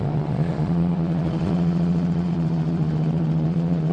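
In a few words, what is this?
diesel railcar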